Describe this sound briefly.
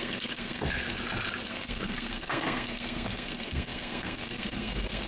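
Fried rice sizzling steadily in a hot wok, with several sharp knocks scattered through as eggs are cracked against the pan and dropped onto the rice.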